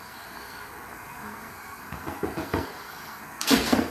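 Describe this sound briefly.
Plastic kitchen containers being handled.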